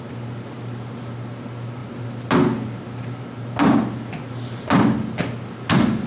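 Block squeegee strokes across wet window film on glass, pushing the application water out from behind the film: about five quick strokes, roughly one a second, from about two and a half seconds in, each starting sharply and trailing off.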